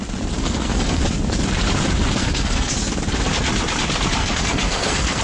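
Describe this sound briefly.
Väinö Bunker 3 ice-fishing tent's fabric flapping and snapping in gusty storm wind.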